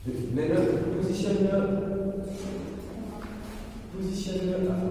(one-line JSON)
{"title": "Namur, Belgium - Emines bunker", "date": "2017-11-19 14:50:00", "description": "Some students are making a short film, in the called Émines bunker. There's a lot of underground bunkers near the Namur city. Students are talking about their project in a wide room, with a lot of reverb. Bunker is abandoned since the WW2.", "latitude": "50.51", "longitude": "4.85", "altitude": "187", "timezone": "Europe/Brussels"}